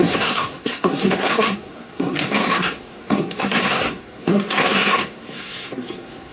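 Hand plane shaving the face of a rough-sawn board in about six scraping strokes, roughly one a second, the last ones fainter. The blade is taking down ridges left where a circular saw did not cut deep enough, to flatten the surface.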